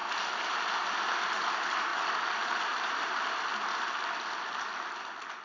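Audience applauding in a large hall: steady clapping that dies away near the end.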